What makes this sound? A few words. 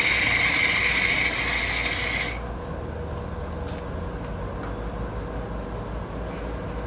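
running tap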